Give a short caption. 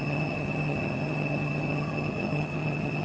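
Steady machine hum of a powered-up Famar ERGO 250 CNC vertical turret lathe.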